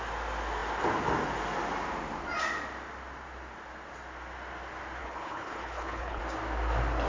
Pavia, Italy - Salem the Cat screams for food
Evening daily lament of the cat in the courtyard. Neigbors talk in the background.
20 October 2012, 20:00